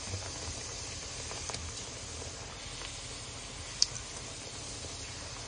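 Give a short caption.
Sopaipilla dough frying in hot oil in a pan: a steady sizzle and bubbling.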